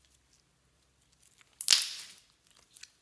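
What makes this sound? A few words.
slime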